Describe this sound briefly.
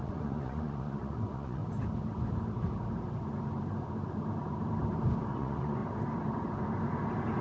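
Car engine and tyre rumble heard from inside the cabin, growing steadily louder as the car pulls away and gathers speed.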